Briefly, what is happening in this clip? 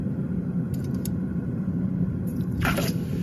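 A hot cast metal ingot dropped from tongs into a steel bowl of water.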